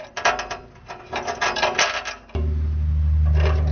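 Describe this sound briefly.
Light clicks and metal rattles as a control cable and its hardware are handled against a lawn tractor's sheet-metal hood support.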